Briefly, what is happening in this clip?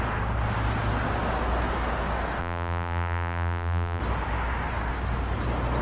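Steady street traffic noise: a low engine rumble under a constant hiss.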